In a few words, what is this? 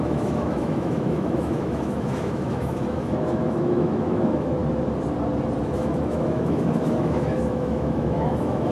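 bus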